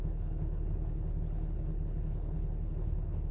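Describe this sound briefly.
A vehicle engine idling with a steady low hum, heard from inside the parked vehicle's cabin.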